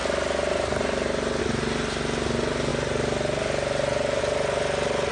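Small engine of a riding lawn mower running steadily at an even speed as the mower is driven along the street.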